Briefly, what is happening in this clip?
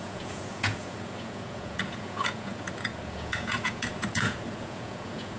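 A dozen or so light, scattered plastic clicks and taps from small USB gadgets being handled.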